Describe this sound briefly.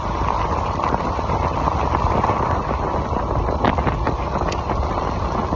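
Steady rumble of a Voltbike Yukon 750 fat-tyre e-bike riding along a gravel road: tyres rolling over loose gravel, mixed with wind on the microphone.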